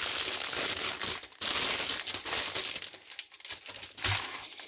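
Clear plastic packaging crinkling and rustling as hands pull a bundle of small plastic bags of diamond-painting drills out of a plastic sleeve and handle it, with a sharp click about four seconds in. The crinkling fades toward the end.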